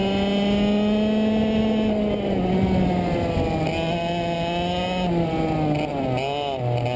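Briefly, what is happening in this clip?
100cc two-stroke go-kart engine heard onboard at high revs.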